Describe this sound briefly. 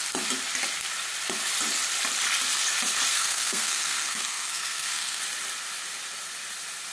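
Chopped onions sizzling in hot oil in a stainless-steel kadai, freshly added, the loud hiss slowly dying down. A spatula scrapes and taps against the pan now and then as the onions are stirred.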